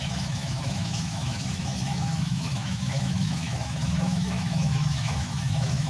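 Aquarium filter pump running: a steady low hum under a continuous hiss of flowing water.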